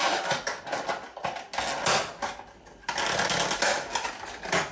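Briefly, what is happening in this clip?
Hand-handling of a refrigerator's plastic fan motor housing: irregular plastic clicks, knocks and scraping as the parts are worked on, with a few sharper knocks along the way.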